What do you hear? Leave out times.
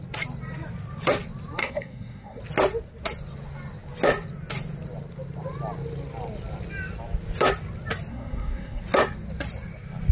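Bundles of dried broom grass (tiger grass) being swung and beaten down against the ground, which knocks out the loose seed and chaff.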